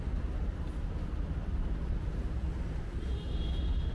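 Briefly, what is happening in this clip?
Steady low rumble of city street traffic from cars driving along the road alongside.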